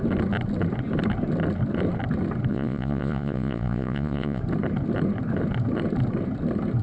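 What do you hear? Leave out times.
Ride noise of a mountain bike heard from a handlebar-mounted camera: a steady rumble of tyres rolling on a damp, rough road and air over the microphone, with constant small rattles and knocks as the bike goes over bumps.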